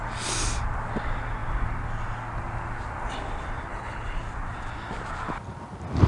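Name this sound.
snow crunching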